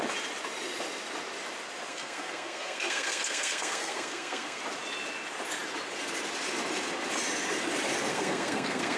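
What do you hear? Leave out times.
Train rolling past on the rails, wheels clattering over the rail joints.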